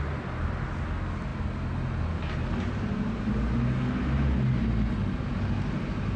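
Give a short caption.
Steady outdoor rumble of distant traffic around a railway station, with uneven low buffeting of wind on the microphone.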